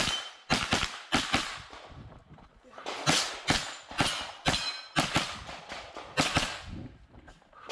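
9mm blowback pistol-calibre carbine firing a string of shots, mostly in quick pairs about half a second apart, with short pauses between target arrays. Each shot leaves a short echo.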